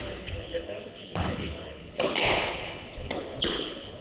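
Squash ball struck by rackets and hitting the court walls during a rally: several sharp impacts about a second apart, echoing in the enclosed court.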